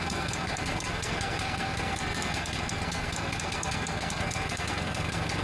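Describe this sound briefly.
An engine running steadily at idle with a fast, even clatter, starting abruptly.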